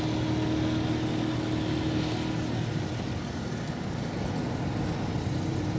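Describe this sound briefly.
Steady traffic noise heard from a vehicle driving along a busy city road: engine and road noise with passing motorcycles and cars.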